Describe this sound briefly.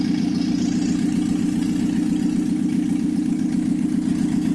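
Engine running without any exhaust fitted, idling steadily and loudly on an open test stand.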